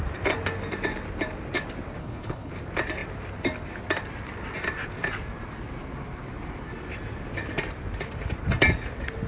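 Scattered clinks and knocks of a metal dog bowl being bumped and pushed about by playing German Shepherd puppies.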